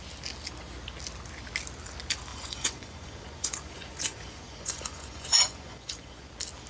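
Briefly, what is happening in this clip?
A person chewing and biting a toasted sardine, boiled egg and avocado sandwich close to the microphone, with irregular wet mouth clicks. A few sharper clicks stand out.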